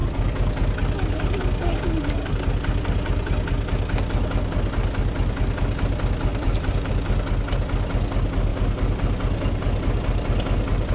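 Universal U445 DT tractor's diesel engine idling steadily, with an even, rapid pulse.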